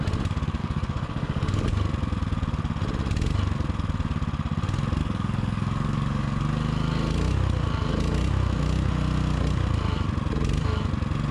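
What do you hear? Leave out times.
Baja Warrior mini bike's small single-cylinder engine running through a loud, raspy exhaust that sounds like a lawnmower.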